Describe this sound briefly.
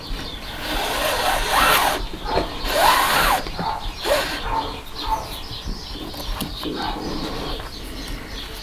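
Paracord rustling and sliding as it is threaded over and under through a flat woven knot.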